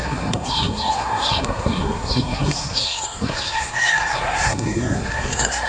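Chickens calling: a rooster crowing with drawn-out calls in the second half, among repeated short chirping calls, over a steady low rumble.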